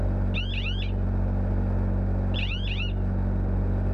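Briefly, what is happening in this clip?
Rally car engine idling steadily, heard from inside the cabin.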